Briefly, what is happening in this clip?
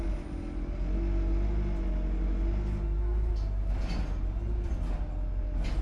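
Single-deck bus (an Alexander Dennis Enviro200 MMC) running under way, heard from inside the passenger saloon: a steady low engine rumble with a humming drivetrain tone that wavers a little in pitch.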